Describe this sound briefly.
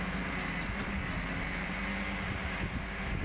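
Volvo timber lorry's diesel engine running steadily, driving the hydraulics of its Loglift crane as it loads pulp logs, with a few knocks of wood in the grapple.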